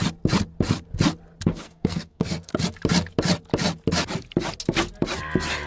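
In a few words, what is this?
knife scraping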